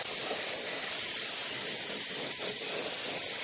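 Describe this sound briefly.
Compressed-air gravity-feed spray gun hissing steadily as it sprays a finish coat onto wood.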